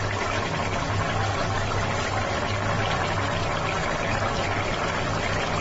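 Chicken curry with yogurt boiling gently in a pan on a gas stove: a steady bubbling and fine popping of the gravy.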